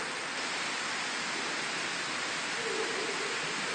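Steady rushing noise of an indoor swimming pool, the water sloshing and splashing as people wade through it.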